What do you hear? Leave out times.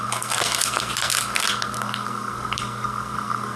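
Foil-lined plastic wrapper of a single Oreo Thins cookie pack crinkling as it is handled by hand and torn open at its crimped end.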